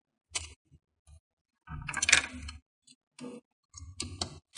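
Scattered small clicks and ticks of a screwdriver turning the tiny screws that hold a laptop's hinge to its chassis, with one longer, louder clatter about two seconds in.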